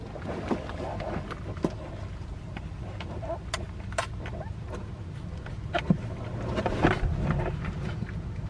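Newborn puppies nursing: scattered small wet clicks and smacks of suckling, busiest about six and a half to seven and a half seconds in, over a steady low hum.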